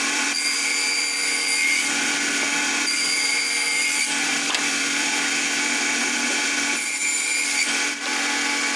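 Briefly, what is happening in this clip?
Table saw running steadily while cutting a wooden board.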